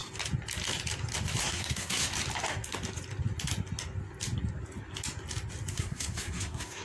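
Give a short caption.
Plastic food packaging being opened by hand: a stiff plastic tub and the plastic bag inside it, giving irregular crackles and clicks.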